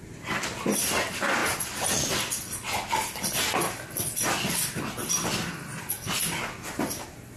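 A dog whimpering and yipping in short bursts, several times, about a second apart.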